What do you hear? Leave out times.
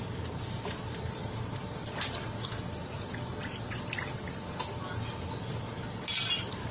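Fish being cleaned at a sink: scattered light clinks and knocks of a knife and bowls, and water sloshing as a hand works in a basin of fish.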